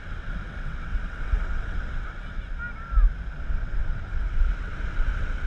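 Wind buffeting the microphone over the steady wash of surf breaking on the beach, with a faint voice about two and a half seconds in.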